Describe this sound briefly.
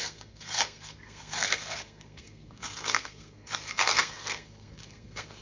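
Plastic wrap crinkling and rustling in irregular bursts as it is peeled off a ball of pie dough.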